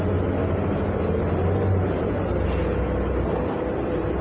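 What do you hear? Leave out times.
Cabin noise inside a moving city transit bus: a steady low engine drone and road rumble, with a faint whine above it.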